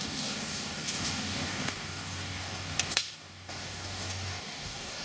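A steady low engine hum with a few short sharp clicks about two and three seconds in. The hum stops near the end.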